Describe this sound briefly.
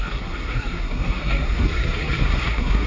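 Steady wind rumbling on the camera microphone, with low water noise around a kayak hull on open sea.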